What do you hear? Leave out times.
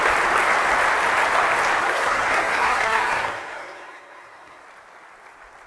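A large seated audience applauding.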